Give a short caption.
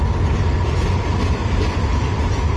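A passenger train rolls slowly past, its wheels clicking over the rail joints over a steady low rumble, with a faint steady high tone.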